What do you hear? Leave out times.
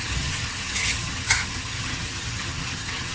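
Vegetables sizzling steadily in oil in a pan as cooked basmati rice is spooned in, with several sharp knocks and scrapes of a metal spatula against the pan and a steel strainer.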